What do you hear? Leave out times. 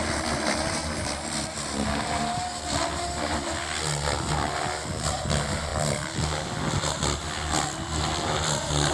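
Electric SAB Goblin 570 RC helicopter flying 3D aerobatics: rotor blades and motor running with a pitch that rises and falls as it manoeuvres.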